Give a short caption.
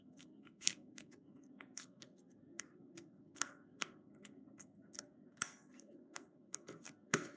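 Doughy slime made from Play-Doh, white glue and borax being pressed and pulled with fingers, giving irregular sticky clicks and pops.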